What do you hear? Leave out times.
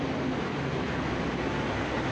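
Passenger train running through a station without stopping, its carriages rushing past close by with a steady rolling rumble.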